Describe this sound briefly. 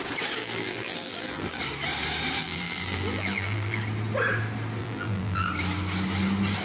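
Electric Traxxas X-Maxx 8S RC monster truck driving on concrete.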